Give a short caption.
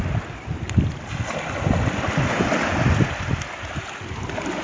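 Small waves washing up over wet sand at the water's edge, with wind buffeting the microphone in irregular low gusts.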